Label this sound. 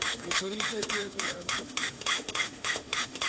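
spoon stirring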